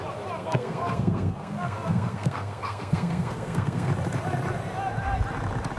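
Indistinct voices talking in the background over a steady low murmur, with no clear single event.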